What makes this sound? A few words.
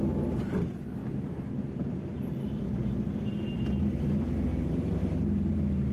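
vehicle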